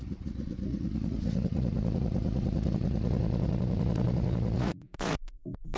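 A loud engine rumble grows steadily louder for about five seconds, then is chopped into short, abrupt bursts near the end.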